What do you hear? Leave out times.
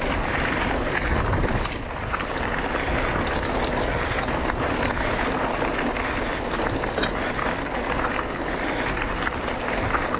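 Downhill mountain bike descending at speed over dry dirt and loose rock, its tyres rolling on gravel and the bike rattling over rough ground, with heavy wind noise on the microphone.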